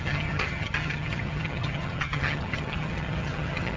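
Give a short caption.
Egg frying in hot oil in a wide steel wok, sizzling and crackling steadily, with a low steady rumble underneath.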